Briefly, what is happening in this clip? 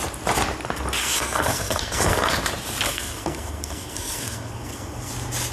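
Paper sheets on a clipboard being flipped over and handled.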